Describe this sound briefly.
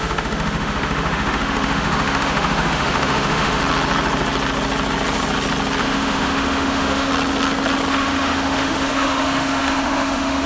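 Helicopter flying low overhead.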